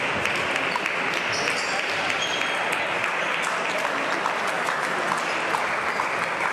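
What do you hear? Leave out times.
Audience applauding steadily in a large hall, with voices mixed in behind it.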